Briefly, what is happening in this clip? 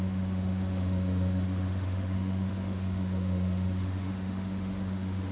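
Kubota DC70 Plus combine harvester's diesel engine running steadily under harvesting load, a continuous low drone with no change in pitch.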